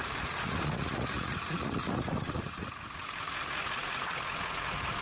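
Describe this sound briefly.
1995 Ford F-250's 7.3-litre Powerstroke turbo-diesel V8 idling steadily, with its level dipping briefly a couple of times.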